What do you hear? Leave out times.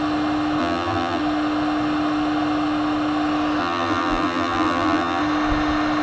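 Cheap electric heat gun running steadily: a constant motor hum under a rush of blown air.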